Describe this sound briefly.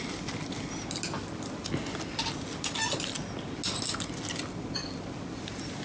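Scattered quiet clicks and taps of tableware, with soft rustling as lettuce leaves are set onto a dinner plate.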